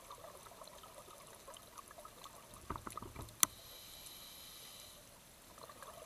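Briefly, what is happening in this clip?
Scuba breathing through a regulator, heard underwater.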